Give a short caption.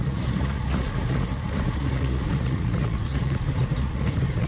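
Steady rumble and wind noise on a GoPro action camera's microphone while a road bike climbs a steep paved hill, with many small clicks and taps over it.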